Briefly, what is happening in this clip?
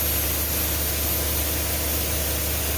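4-inch angle grinder with a knotted wire wheel brushing grime off the hardened ways of a Monarch lathe bed. Its high motor whine rises and falls as the wheel is worked, over a steady low engine hum from a running generator.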